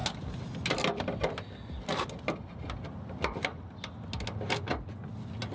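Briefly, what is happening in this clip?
Irregular clicks and knocks of a hand ratchet with a 10 mm socket working a bolt at a car's front bumper and fender liner, over a steady low hum.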